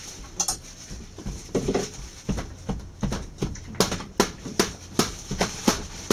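Quick, regular clicking noises from a yellow Labrador Retriever, about two to three a second.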